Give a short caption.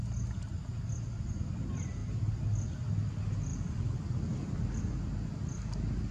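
Outdoor ambience.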